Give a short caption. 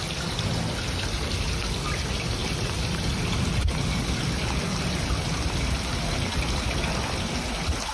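Water from a road snow-melting sprinkler system running and trickling over wet asphalt: a steady, faint splashing hiss, with occasional low thumps.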